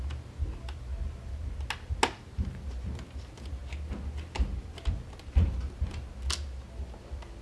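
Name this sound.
screwdriver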